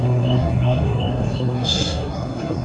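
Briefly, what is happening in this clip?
Southwest Boeing 737-700 jet airliner with CFM56-7B turbofans passing high overhead.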